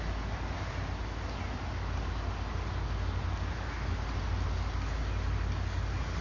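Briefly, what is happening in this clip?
Diesel locomotive hauling a container freight train on its approach.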